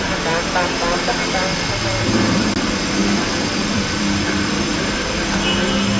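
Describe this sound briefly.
Wheeled suitcases rolling over a hard, polished floor, a steady rumble under the hum of a large hall.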